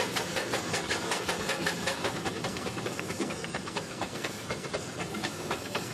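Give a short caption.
Steam traction engine running in place.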